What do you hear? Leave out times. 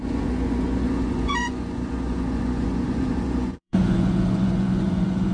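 Diesel truck engine running steadily on the move, heard from inside the cab.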